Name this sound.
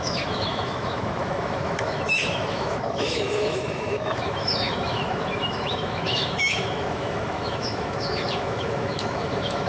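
magpie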